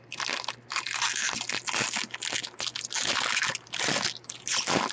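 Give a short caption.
Foil wrapper of a Bowman baseball card pack being torn open and crumpled by gloved hands: a run of dense, irregular crinkling and crackling.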